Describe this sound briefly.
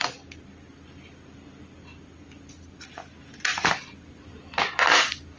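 Small metal scissors snipping through an orchid's flower spike.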